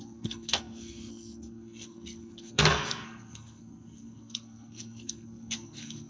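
A single loud sharp bang about two and a half seconds in, dying away over half a second, over a steady low hum and scattered light clicks and taps.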